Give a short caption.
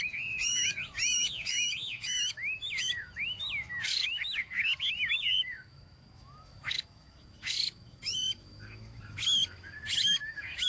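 Chinese hwamei (Garrulax canorus) calling in rapid runs of harsh, scratchy notes mixed with quick whistled phrases. It goes in three bouts.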